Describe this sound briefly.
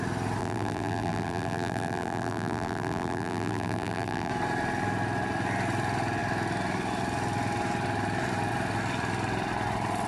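VST Shakti 130 power tiller's single-cylinder diesel engine running steadily as the tiller drags a mud-leveling attachment through flooded paddy mud.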